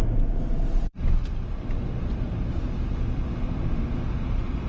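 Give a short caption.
Steady road noise heard inside a moving car's cabin: a low rumble of tyres and engine.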